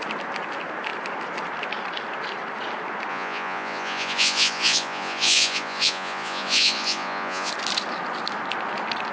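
Backyard birds and squirrels feeding at a seed feeder: scattered small clicks and crunches of seed being picked and cracked, with a cluster of louder cracks about halfway through. A steady background hiss runs under it.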